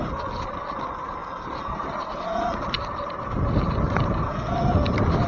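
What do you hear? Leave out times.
Luna Sur Ron Ludicrous XX electric dirt bike riding along a dirt trail.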